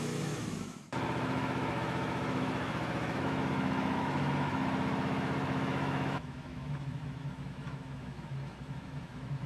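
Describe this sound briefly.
Wood-Mizer LX55 portable bandsaw mill running, its engine under load with the band blade cutting through a rotten pine log.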